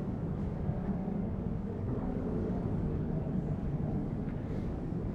Soundscapes > Indoors
Large Church Nave Ambience - Hallgrimskirkja
Sat inside Hallgrimskirkja in downtown Reykjavik for a while recording with my Tascam X6. There's shuffling, clatter, and walla with a lot of reverberation since the nave is huge with good acoustics. Some gentle compression and limiting applied.
cathedral, clamor, clatter, cough, creak, murmur, people, portacapture, resonance, reykjavik, rustle, shuffling, tascam, voices, x6